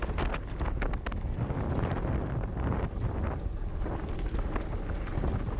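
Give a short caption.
Wind buffeting the microphone of a camera on a 2017 Trek Farley EX 8 fatbike descending a downhill mountain-bike trail. Over it come frequent sharp clicks and knocks as the bike jolts over the rough dirt.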